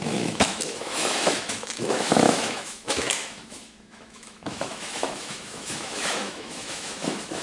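Styrofoam packing and a cardboard shipping box scraping and crackling as the packed exercise bike is pulled out, with irregular knocks and rustles. The sound eases off about three and a half seconds in, then picks up again.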